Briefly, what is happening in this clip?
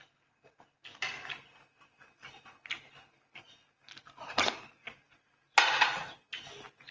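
Close-up tableware and food-handling sounds: fingers working sticky rice, and a metal spoon clicking and scraping against ceramic bowls and plates. The sound is a run of short, irregular clicks and soft knocks.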